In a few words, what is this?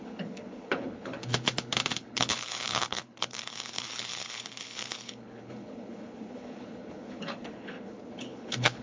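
welder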